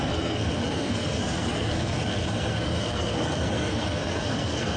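Breaded cutlets sizzling steadily as they shallow-fry in hot oil in a pan, over a steady low rumble.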